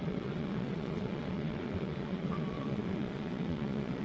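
Steady running noise inside a Toronto streetcar in motion: an even low hum and rumble at a constant level.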